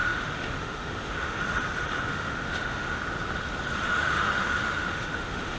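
Small waves washing in on a sandy shore, a steady hiss with some wind.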